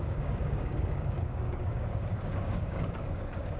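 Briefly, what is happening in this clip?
A 1982 Mack R-Series truck's Mack diesel engine, heard from inside the cab as a loud steady drone while driving.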